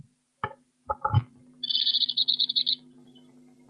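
Blue tit nestlings giving a rapid, high-pitched begging chatter for about a second, among knocks and thumps of the adult blue tit moving against the wooden nest box, over a faint steady hum.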